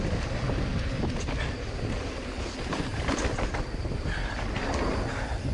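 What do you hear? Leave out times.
Wind buffeting the microphone of a mountain bike rider's camera on a fast downhill run, over the rumble of knobby tyres on a dirt trail and the clatter of the bike over bumps.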